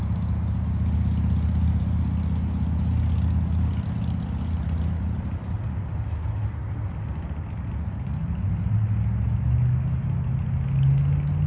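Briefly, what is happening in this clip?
An engine running.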